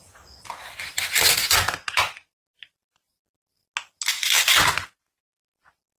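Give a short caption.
Velcro joints of plastic toy fruit ripping apart as the pieces are cut and pulled open, in three short tearing bursts.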